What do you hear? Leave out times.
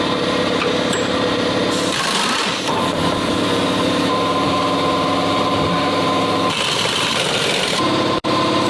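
Shop power tools at work.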